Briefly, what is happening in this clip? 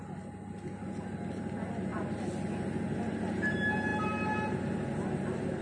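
Diesel engine of a DEMU power car running steadily at the platform.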